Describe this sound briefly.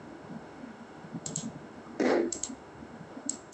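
Scattered faint clicks, some singly and some in quick pairs.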